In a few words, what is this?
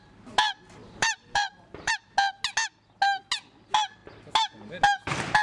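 duck call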